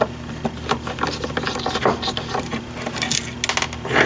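Scattered light metallic clicks and taps of small parts and screws being handled while a graphics card is taken apart, with a sharper click about two seconds in and several more near the end.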